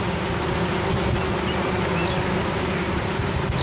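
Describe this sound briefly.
Honeybees foraging on flowering lavender, a faint, steady buzzing hum.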